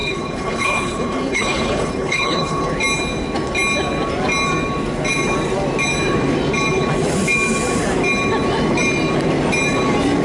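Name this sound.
diesel locomotive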